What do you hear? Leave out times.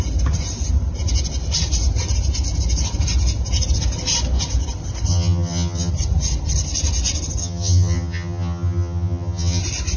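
A brush scrubbing and dabbing paint onto a canvas in irregular runs of short strokes, over a steady low hum.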